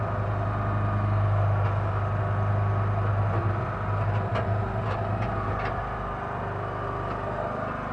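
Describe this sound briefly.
Towable backhoe's engine running steadily while the hydraulic boom and bucket dig, its low drone rising and falling a little with the load.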